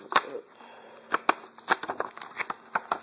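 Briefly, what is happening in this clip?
Clear plastic blister packaging being pried open and handled, with many irregular sharp crackles and clicks of the stiff plastic and cardboard backing.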